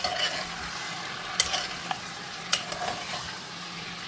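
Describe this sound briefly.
Chicken pieces sizzling in hot oil in a metal pressure-cooker pot while being stirred. A spoon knocks and scrapes against the pot.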